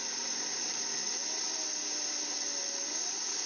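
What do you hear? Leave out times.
Blendtec blender switching on and running steadily, grinding dry brown rice into flour: a loud motor whine.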